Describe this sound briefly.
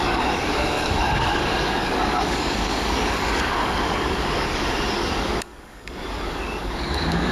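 Manchester Metrolink M5000 tram running on its approach, its traction motors giving a whine of several tones that falls slowly in pitch over a rumble of wheels on rail.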